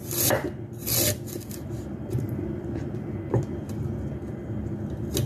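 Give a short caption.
Cleaver knocking on a thick round wooden chopping block as ginger is cut.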